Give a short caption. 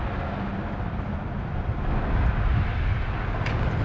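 Wind buffeting the camera microphone: a steady, uneven low rumble.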